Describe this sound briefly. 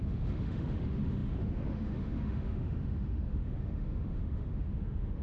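Freight cars of a mixed freight train (tank cars, covered hoppers and boxcars) rolling steadily past: a continuous rumble of steel wheels on the rails, with faint wheel clicks over the rail joints.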